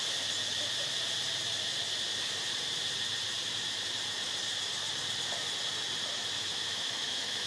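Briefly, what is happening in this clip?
Steady, shrill drone of insects in the forest, one unbroken high hum.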